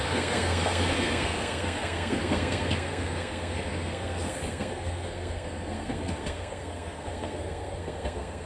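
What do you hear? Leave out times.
KiHa 40 series diesel railcar pulling away, its diesel engine running with a steady low hum over the noise of the wheels on the rails, fading gradually as it recedes.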